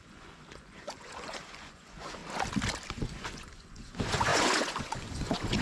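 Footsteps wading through a creek, water splashing and sloshing with each step, growing louder from about halfway through, with a sharp knock near the end.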